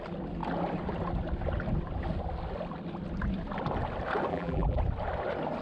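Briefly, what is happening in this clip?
Wind buffeting the microphone and choppy water slapping against a kayak's hull.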